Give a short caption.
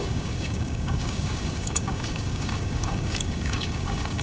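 A man undressing.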